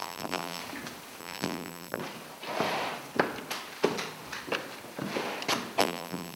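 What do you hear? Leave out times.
Indistinct voices mixed with many short knocks, scuffs and footsteps from soldiers in gear moving through a bare stairwell.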